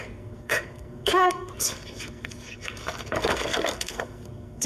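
A page of a spiral-bound paper book being turned: a papery rustle lasting about a second, a little past the middle. Before it come short, clipped voice sounds spoken one after another.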